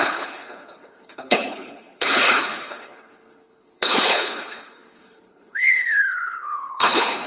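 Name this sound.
hammer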